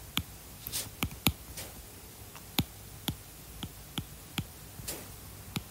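Stylus tip tapping and sliding on a tablet's glass screen during handwriting: faint, irregular clicks, about two a second, over near silence.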